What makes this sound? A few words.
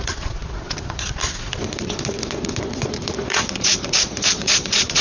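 ratchet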